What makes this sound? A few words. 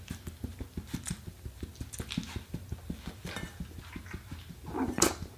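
puppy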